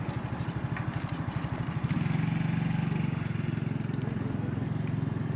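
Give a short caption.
Small motorcycle engine idling with a fast, even putter.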